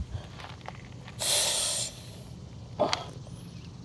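A short burst of air hissing from a car tire's valve stem as the inflator's air chuck is pressed on, followed about a second later by a sharp click.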